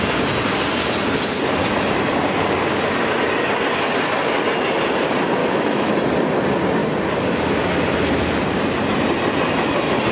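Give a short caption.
Mixed freight train of hoppers, boxcars and tank cars rolling past: a steady rumble and clatter of steel wheels on the rails, with a few brief high-pitched screeches from the wheels now and then.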